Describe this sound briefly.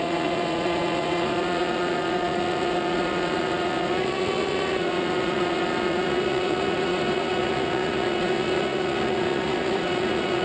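Electric motor and propeller of a small RC aircraft running with a steady whine. The pitch dips and rises slightly several times as the throttle changes.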